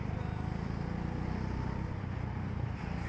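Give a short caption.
Small petrol go-kart engine running loud and close, its note rising and falling as the kart speeds up and slows through the laps, with a few brief high squeals along the way.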